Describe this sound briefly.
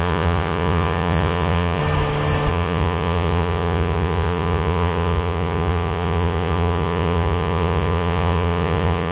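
Snowmobile engine running at a steady cruising speed, heard from the rider's seat.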